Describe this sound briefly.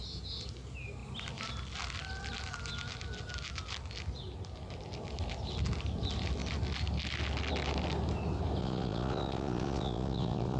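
A bee buzzing in flight near the microphone.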